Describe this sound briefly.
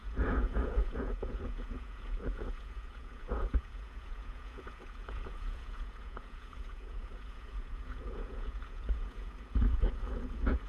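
Hull and outriggers of a Hobie Tandem Island sailing kayak cutting through choppy water under sail: a steady rush of wind on the microphone with irregular splashes and slaps of water against the hulls.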